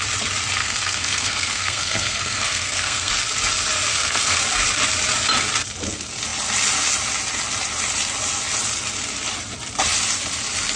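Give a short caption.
Seafood-and-chive pancake (haemul buchujeon) frying in plenty of oil in a nonstick pan, the oil sizzling and spitting hard, with a wooden spatula knocking and scraping against the pan a few times.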